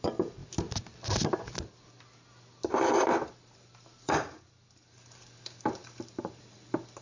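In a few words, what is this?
potato masher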